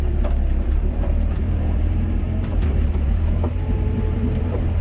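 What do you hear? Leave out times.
Doosan DX55 mini excavator's diesel engine running steadily under digging load, with a constant low drone, heard from inside the cab. A few light clicks are scattered through it.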